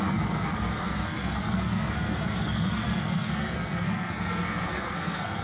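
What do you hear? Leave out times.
Steady highway traffic noise: heavy trucks and other vehicles passing, with a constant low engine rumble under the tyre and road noise.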